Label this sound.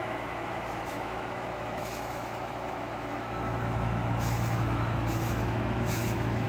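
skid-steer loader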